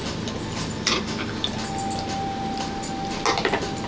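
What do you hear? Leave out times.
A metal spoon clicking and scraping against a plastic bowl as food is scooped up: scattered single clicks.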